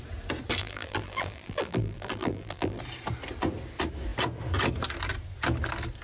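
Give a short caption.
Frozen sound-deadening mat being chipped and pried off a car's sheet-metal floor pan with a hand tool, with many irregular sharp knocks, cracks and scrapes as brittle pieces break loose.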